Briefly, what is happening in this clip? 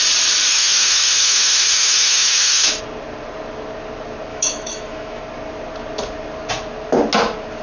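Handheld gas torch flame hissing steadily while heating a small metal part.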